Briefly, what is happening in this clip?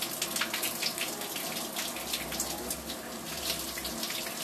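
Water running steadily from an outdoor tap and splashing into a basin below, with hands rinsing a small dish in the stream.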